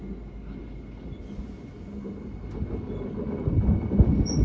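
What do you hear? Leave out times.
Siemens class 183 Taurus electric locomotive passing close by, its wheels clattering and rumbling over the rails.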